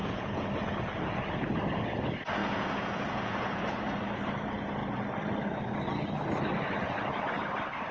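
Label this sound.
truck engine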